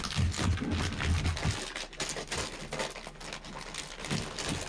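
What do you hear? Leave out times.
Thin clear plastic kit bag crinkling and rustling in the hands as a tree of clear plastic model parts inside it is handled and turned over.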